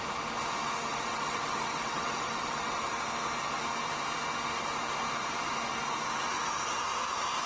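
Electric heat gun running steadily, its fan blowing hot air onto an LCD TV's panel driver chip to heat-test an intermittent picture fault. It grows louder near the end.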